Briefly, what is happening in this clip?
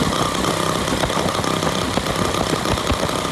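Rotax 185 two-stroke engine running steadily just after its first start, still on its unadjusted carburetor.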